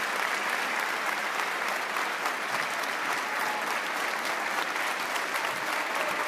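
Large audience applauding, a steady, dense wash of clapping.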